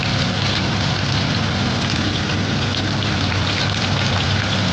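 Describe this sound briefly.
Chicken thighs sizzling in hot oil and pan juices in a frying pan.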